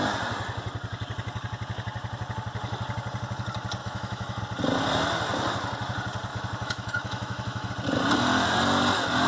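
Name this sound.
ATV engine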